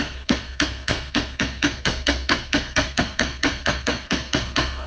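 Hammer tapping in a steady, even rhythm of about four light blows a second, starting a CV joint onto the splines of an Audi A4 drive axle.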